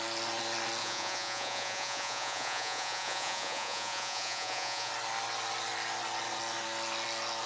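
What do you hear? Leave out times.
Gypsum plaster being sprayed from a Powermix Alpha plastering machine: a steady hiss of compressed air and plaster at the spray gun over the machine's steady hum of motor and rotor-stator pump, without a break.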